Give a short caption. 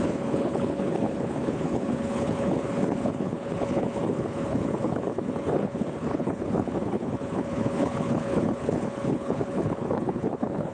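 Small boat's outboard motor running steadily, with water and wind noise on the microphone.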